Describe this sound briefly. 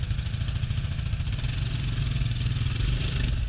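ATV (quad bike) engine running as the machine works through a mud-filled water hole, with a steady low rumble underneath.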